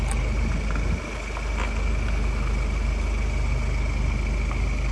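Diesel engine of a lifted Ford Ranger pickup running at low revs as the truck creeps forward over mud and gravel, a steady deep rumble.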